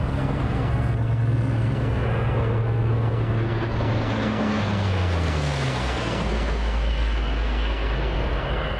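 A de Havilland Canada Dash 7's four PT6A turboprop engines and propellers run loud and steady in a low flypast. About four and a half seconds in, the propeller tone falls in pitch as the airliner passes overhead and moves away.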